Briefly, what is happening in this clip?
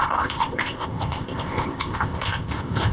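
Close-miked eating sounds of mini durian: soft, sticky flesh pulled apart by hand and chewed, giving irregular wet clicks and smacks.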